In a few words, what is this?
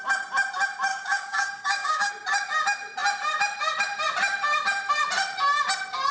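goose call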